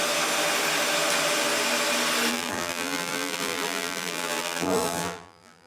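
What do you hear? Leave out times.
Cordless drill driving screws into timber overhead. It runs in three spells.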